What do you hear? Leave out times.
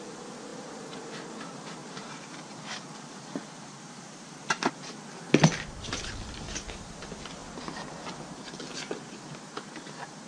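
Cardboard and tools handled on a workbench.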